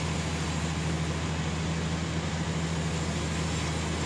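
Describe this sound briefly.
Sawmill running steadily as it saws a large trembesi (rain tree) log: a constant low machine hum under an even rushing noise, with no break or change.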